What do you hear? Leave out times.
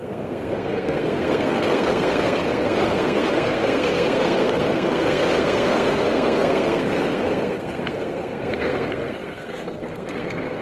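Steady rushing noise of a mountain bike riding fast down a dry dirt trail: tyres on loose dirt and rattle from the bike, mixed with wind on the camera microphone.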